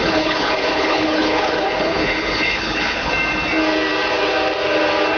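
Passenger train horn sounding one long, unbroken blast, a steady chord of several tones.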